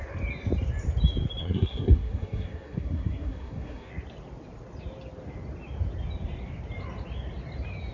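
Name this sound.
wind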